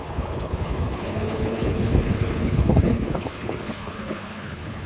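Rear-loader garbage truck's engine running as the truck pulls away, growing louder about one and a half to two and a half seconds in, with a few short rattles from the truck near the loudest point.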